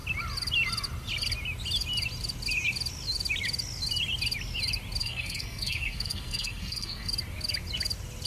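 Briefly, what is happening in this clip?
Crickets chirping in a steady pulsed trill, with birds giving many short, quick chirps over a low rumble.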